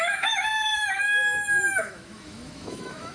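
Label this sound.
rooster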